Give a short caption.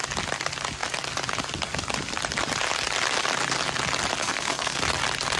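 Heavy stormy rain falling: a dense, steady patter of many sharp drop impacts.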